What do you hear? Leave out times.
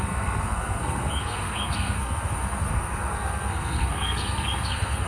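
Outdoor ambience.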